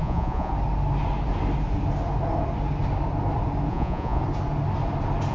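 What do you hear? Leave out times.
Chennai Metro electric train running, heard from inside the passenger carriage: a steady rumble with a low hum.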